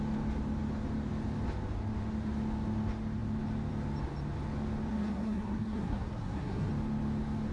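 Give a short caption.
Engines of a Hydra-Sports 28 Vector Express boat running under way at a steady cruise: a loud, even drone with a few fixed low tones.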